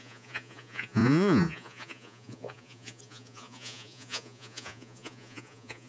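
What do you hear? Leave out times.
Close-miked chewing of a mouthful of pizza.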